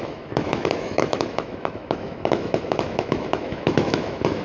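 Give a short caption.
Aerial fireworks display.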